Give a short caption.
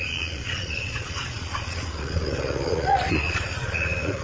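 Outdoor tropical ambience: insects trill steadily at a high pitch while a bird gives strings of short, evenly repeated chirps.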